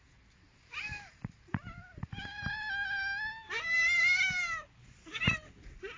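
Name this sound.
cat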